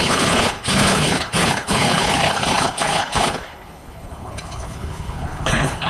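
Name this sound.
impact wrench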